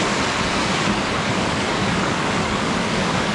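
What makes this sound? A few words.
stream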